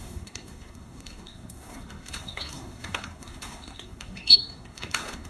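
Canaries chirping a few short calls, the loudest a quick rising chirp about four seconds in, over light clicks and rustles of a bird moving about the cage.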